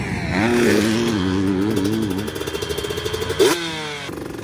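Freshly rebuilt KTM 150 SX two-stroke dirt bike engine running while the bike stands still, its revs wavering up and down under small throttle movements. About three and a half seconds in it is given one sharp blip of the throttle, the revs jump and fall away, and it settles to a steadier idle.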